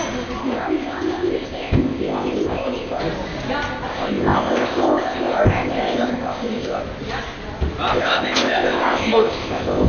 Plus-Markt Rathauspassage
sa, 14.06.2008, 18:10
stress im plus, betrunkener erhält ladenverbot und will seinen ausweis zurück, polizei kommt, ist aber nicht zuständig, weil sie sich um einen ladendiebstahl kümmern muss
14 June 2008, ~18:00